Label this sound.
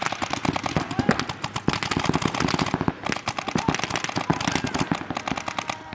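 paintball gun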